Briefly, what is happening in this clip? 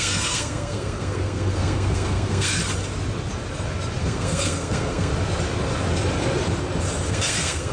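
Loaded coal hopper wagons of a long freight train rolling past on a curve.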